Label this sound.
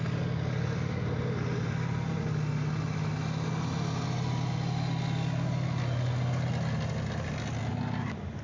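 tank engine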